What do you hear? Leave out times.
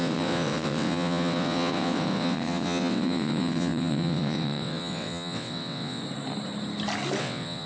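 Creek water trickling steadily.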